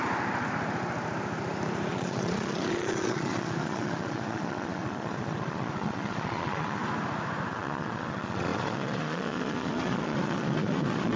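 Steady engine and road noise of a vehicle on the move. It swells briefly about three seconds in and grows louder in the last few seconds as the engine picks up.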